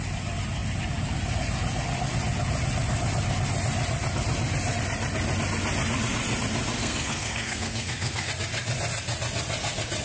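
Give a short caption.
WDP-3A diesel locomotive's ALCO 251 V16 engine chugging at full power as it pulls away, growing steadily louder as it approaches.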